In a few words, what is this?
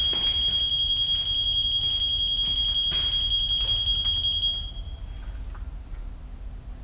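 timing buzz box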